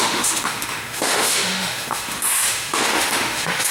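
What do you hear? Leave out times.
Tennis rally on an indoor hard court.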